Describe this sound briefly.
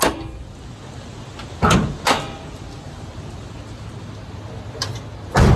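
Several knocks and thuds from a 1995 Honda Civic's body hardware, of the kind a car door or latch makes.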